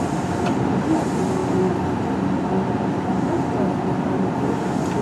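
Kintetsu 1420 series electric train with a Mitsubishi GTO-VVVF inverter running, heard on board: a steady rumble of wheels on rail with faint steady motor tones underneath.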